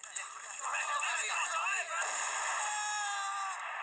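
A crowd of men shouting over a dense, continuous barrage of shotgun fire. It builds in the first second and stays loud throughout.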